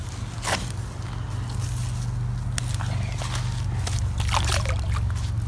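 Scuffs and small knocks of a child's steps and handled rocks on a stony lakeshore, then a small splash as a thrown rock lands in the lake, all over a low steady rumble.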